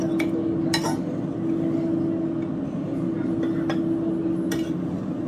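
Metal serving spoon clinking against china plates as food is dished up, with a few sharp clinks scattered through. A steady hum runs underneath.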